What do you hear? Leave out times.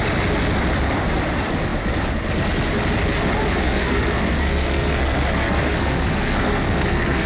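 Antonov An-2's nine-cylinder Shvetsov ASh-62 radial engine running steadily on the ground, with its propeller turning.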